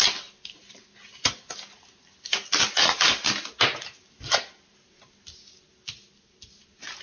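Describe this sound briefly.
Oracle cards being shuffled by hand: two runs of quick, crisp card clicks.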